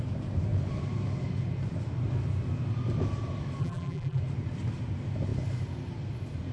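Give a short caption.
Cummins ISL9 straight-six diesel of a 2011 NABI 416.15 transit bus, heard from the rear seats, running with a steady low drone.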